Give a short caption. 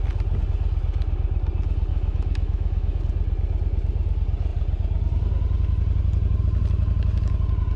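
Yamaha V Star 1100's air-cooled V-twin engine idling with a steady low pulsing.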